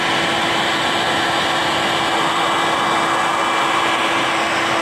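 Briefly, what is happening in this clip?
Electric heat gun running steadily, its fan blowing hot air over faded plastic trim: a constant whoosh with a steady hum tone, swelling slightly a few times.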